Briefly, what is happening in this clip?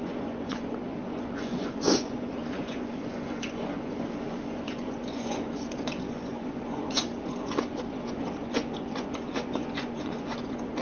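A person eating close to the microphone: chewing noodles and biting crisp raw cucumber slices.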